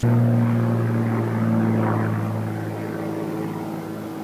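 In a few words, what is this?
engine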